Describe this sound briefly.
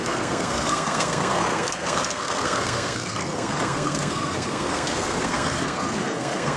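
1/32-scale slot cars lapping a Carrera track, their small electric motors whining and rising and falling in pitch as the throttles are worked, with scattered light clicks.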